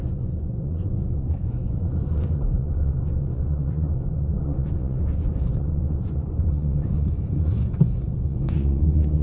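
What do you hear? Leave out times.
Car cabin noise while driving slowly: a steady low rumble of engine and tyres, with a few knocks and bumps.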